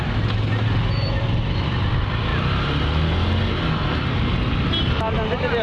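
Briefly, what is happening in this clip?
A motorcycle engine runs steadily while the bike is ridden along a road, with wind rushing over an action camera's microphone.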